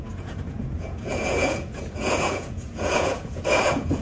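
Hands spreading buttered molasses-cookie crumbs across the bottom of a metal springform pan, heard as four short rubbing strokes about a second apart that start about a second in.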